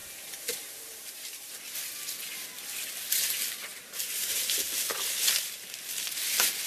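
Dry, papery garlic stalks and leaves rustling and crackling as bunches of cured garlic are handled, with a few sharp snaps; the rustling gets louder about halfway through.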